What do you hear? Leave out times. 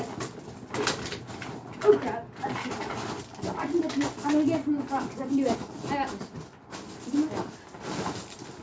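Voices talking some distance from the microphone.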